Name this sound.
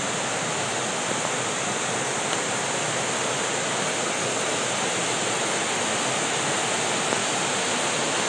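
waterfall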